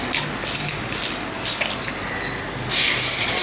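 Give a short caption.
Close-up eating sounds of rice and curry eaten by hand: wet chewing, lip and tongue clicks, and the squish of fingers mixing rice on a steel plate.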